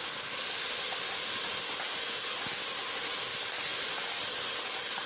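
Finely chopped onion, carrots and celery sautéing in oil in a stew pot: a steady sizzle with a few small pops.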